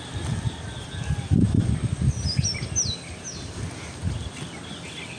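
Rural outdoor ambience: a few birds chirping in short falling calls, over a low rumble on the microphone, with two dull thumps about one and a half seconds in.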